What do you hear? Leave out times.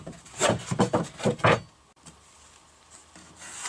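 Wooden boards being handled on a wooden workbench: many irregular sharp knocks and clacks of wood on wood as the boards are set down, turned over and flipped, with some sliding and rubbing between them.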